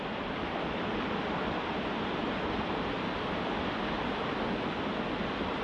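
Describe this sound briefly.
Rushing water of a rocky stream's rapids, a steady full rush.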